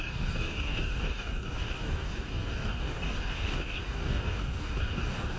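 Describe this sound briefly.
Wind rushing over the camera's microphone, with a Kawasaki Ninja 500R's parallel-twin engine running steadily at cruising speed underneath. The sound stays at an even loudness, with no rev changes or sudden sounds.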